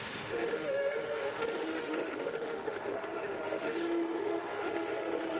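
Immersion stick blender running in a plastic pitcher, puréeing a thick peanut-soy sauce. Its motor gives a steady drone whose pitch shifts a few times as the blade works through the mix.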